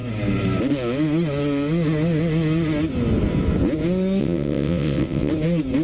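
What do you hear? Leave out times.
Motocross bike engine revving hard, its pitch climbing and dropping over and over as the throttle is worked and gears change, heard up close from the rider's helmet camera.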